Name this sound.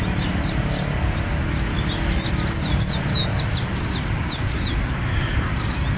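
birds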